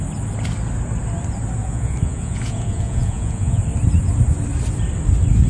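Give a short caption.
Outdoor rural ambience.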